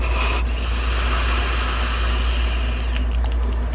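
A long drag being pulled through a vape atomizer fired on a tube mod: a faint, airy hiss of air drawn past the heated coil that swells about a second in and fades out near the end.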